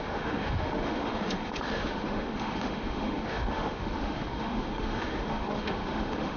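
Cube Stereo Hybrid 160 electric mountain bike riding along a dirt woodland single track: steady tyre noise on the dirt with irregular knocks and rattles from the bike over bumps.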